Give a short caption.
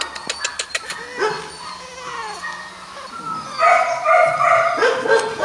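Maltese puppies whimpering and yipping: short, squeaky calls that bend up and down in pitch.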